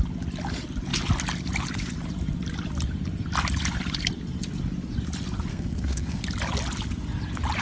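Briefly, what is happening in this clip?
Hands and bare feet sloshing and splashing in a shallow muddy puddle, in scattered short splashes over a steady low rumble.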